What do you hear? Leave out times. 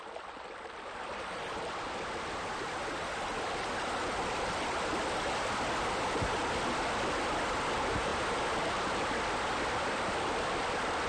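Steady rush of running, splashing water, as from a pool waterfall.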